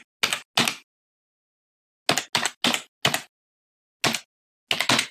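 Computer keyboard keystrokes typing out a word, one click per letter in uneven runs: four clicks, a pause, four more, a single one, then a quick run of about four near the end.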